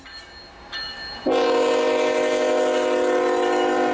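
Deep-toned multi-chime air horn of a CN GE Evolution Series (GEVO) diesel locomotive sounding for a grade crossing: one blast dies away at the start, a short blast follows about a second in, then a long blast from about a second and a half holds on loudly.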